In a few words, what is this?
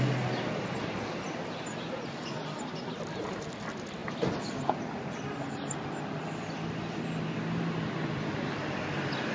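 motor hum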